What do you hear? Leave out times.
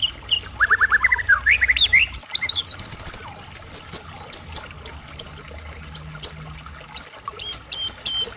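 White-rumped shama (murai batu) singing loudly and continuously, a varied string of whistles, rapid trills, clicks and sweeping notes, phrase after phrase.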